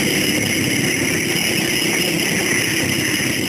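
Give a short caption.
Dirt bike engine running continuously as the bike is ridden along a dirt track, heard from a camera on the rider, its pitch rising and falling a little with the throttle.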